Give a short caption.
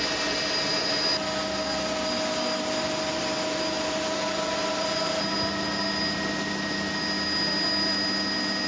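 Helicopter turbine engine and rotor heard from inside the cabin: a steady drone with a constant high whine.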